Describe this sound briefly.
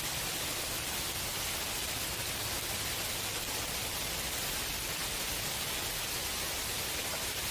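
Steady heavy rain, an even hiss of pouring water.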